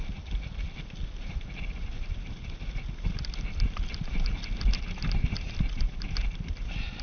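Downhill mountain bike (Specialized Demo 7) clattering down a loose rocky track: tyres crunching over stones, with a low rumble and a quick run of sharp rattling clicks that thickens about halfway through.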